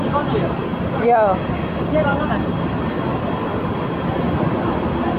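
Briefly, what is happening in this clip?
Busy city street ambience: a steady wash of traffic and crowd noise.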